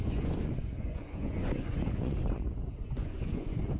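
Wind buffeting the microphone and mountain bike tyres rumbling over a dirt trail at speed, with irregular rattles and knocks as the bike bounces over bumps and ruts.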